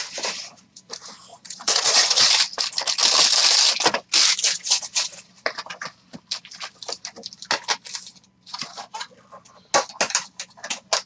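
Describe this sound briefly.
Trading-card box packaging being torn open and the foil-wrapped packs inside crinkled and ripped.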